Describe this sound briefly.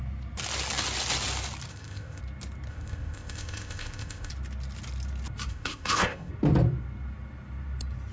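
Kitchen knife slicing lotus root on a cutting board: a few separate knocks.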